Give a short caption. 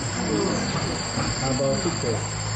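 Steady high-pitched insect chorus, two continuous trilling tones held throughout.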